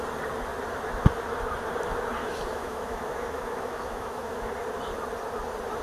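A honeybee swarm humming steadily and faintly as the bees crawl from a sheet into a cardboard box. There is one short, sharp knock about a second in.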